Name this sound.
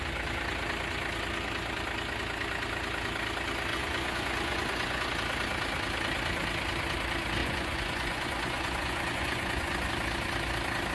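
truck engine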